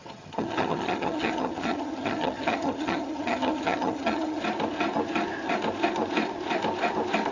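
Domestic sewing machine starting up about half a second in and stitching steadily with a twin needle: a fast, even run of needle strokes over a steady motor hum.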